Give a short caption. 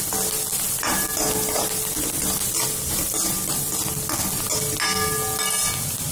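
Onions and spices sizzling in hot oil in a kadhai while a metal spoon stirs and scrapes them.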